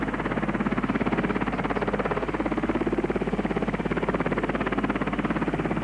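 Twin-turbine Westland Wessex helicopter hovering low, its rotor beating in a rapid, even chop.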